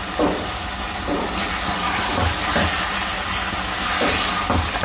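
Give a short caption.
A potato and egg curry sizzling in a metal pot while a silicone spatula stirs it, with scraping and knocks against the pot coming at irregular moments.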